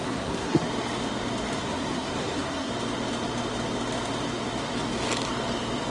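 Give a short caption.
Steady background hiss, with a few faint paper rustles and light taps as a printed leaflet is handled.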